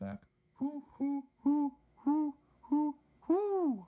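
A human voice imitating a great horned owl's hooting call, 'whoo-whoo-who-who-who-whoooo': five short hoots about half a second apart, then a longer drawn-out hoot that rises and falls in pitch near the end.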